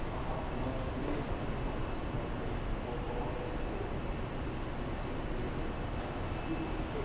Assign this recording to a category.
Soundscapes > Urban